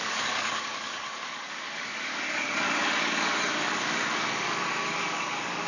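Tow truck engine running as it slowly pulls a wrecked bus past, getting louder about two and a half seconds in as the vehicles come close.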